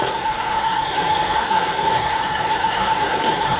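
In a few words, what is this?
milling machine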